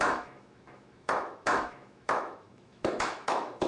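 Hand clapping in a slow clap: a few single claps about a second apart, then quicker, closer claps as more people join about three seconds in.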